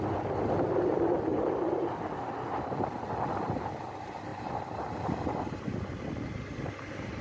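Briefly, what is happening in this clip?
Motorcycle riding along at road speed: steady engine and road noise.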